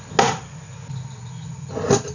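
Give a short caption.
Tools and wood being handled on a wooden workbench.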